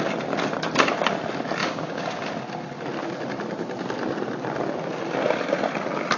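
Skateboard wheels rolling fast over brick paving: a steady rough rumble with a few sharp clacks. It cuts off suddenly near the end.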